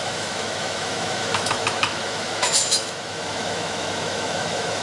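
Wine simmering and bubbling in a hot frying pan of onions as it deglazes. A few light clinks of a metal spoon come in two short bunches around the middle.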